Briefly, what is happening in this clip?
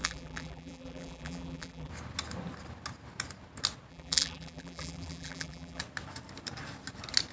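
Hard plastic parts of a GoPro Hero 5 dive housing clicking and tapping irregularly as they are handled and fitted together: the housing pushed into its mounting buckle and a thumbscrew slid through, with knocks of the case on a wooden table.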